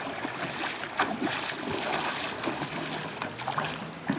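Water splashing and sloshing irregularly as people kick and swim through a stream.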